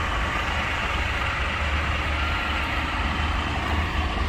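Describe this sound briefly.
Hyundai Porter II truck's engine idling steadily, a constant low hum. A few sharp knocks sound over it.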